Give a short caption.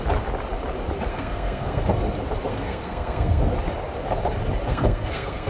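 Narrow-gauge steam train carriage on the move: a steady rumble with the clickety-clack of wheels over rail joints.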